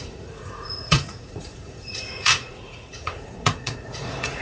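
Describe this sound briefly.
Sharp plastic clicks, about six of them at uneven intervals.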